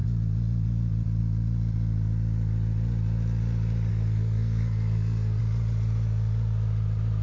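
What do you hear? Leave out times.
Suzuki GSX-S1000F's 999 cc inline-four starting from cold.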